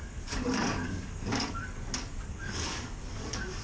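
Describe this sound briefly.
Irregular metal clunks, knocks and scrapes of tractor sheet metal and parts being handled during disassembly.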